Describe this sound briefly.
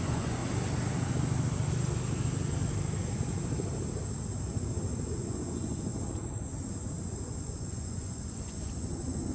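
Steady high-pitched drone of insects over a low rumbling background noise.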